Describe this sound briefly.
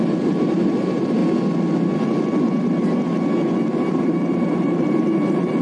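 Steady drone of a Boeing 777-300ER's GE90-115B turbofan engines in flight, heard inside the cabin beside the wing.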